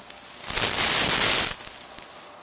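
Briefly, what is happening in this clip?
Radio static from a cheap analog wireless spy camera's link: a steady hiss.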